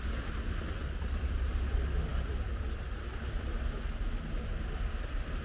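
Wind rumbling and buffeting on the microphone, over a steady wash of sea surf.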